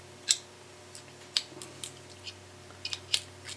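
Light, irregular clicks and ticks of small metal model steam engine parts handled between the fingers, about half a dozen, over a low steady hum.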